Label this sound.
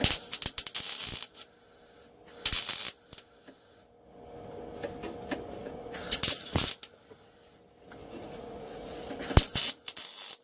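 welder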